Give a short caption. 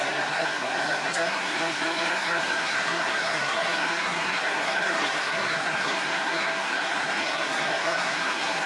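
Plastic recycling extruder running with a steady mechanical drone and a few steady whining tones.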